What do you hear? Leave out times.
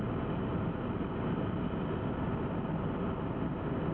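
Helicopter cabin noise heard from inside: a steady drone of engine and rotor with a constant whine.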